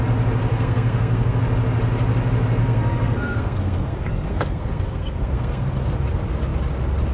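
Truck engine running while driving, heard from inside the cab. Its steady hum drops to a lower pitch about three and a half seconds in. A few faint short high chirps sound in the middle.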